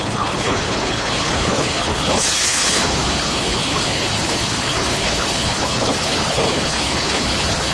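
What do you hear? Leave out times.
Heavy diesel earthmoving machinery, bulldozer and dump trucks, running steadily.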